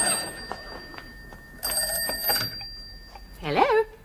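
Telephone bell ringing once, a short ring of under a second, as audience laughter dies away; a brief voice follows near the end.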